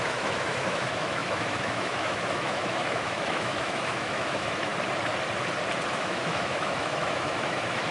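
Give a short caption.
Forest creek rushing and splashing over rocks and small cascades, a steady rush of water.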